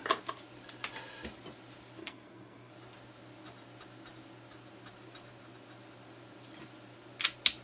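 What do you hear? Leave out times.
Scattered clicks and taps from small parts and a circuit board being handled and set down on a workbench, in a few clusters.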